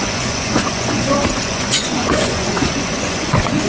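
Footsteps and scattered knocks of sandals on a rocky forest trail, over a steady high insect drone.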